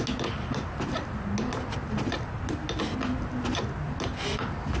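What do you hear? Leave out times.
Irregular light metallic clicks and clinks of a small hand wrench turning and seating the nuts that hold a Weber 34 ICT carburetor to its intake manifold.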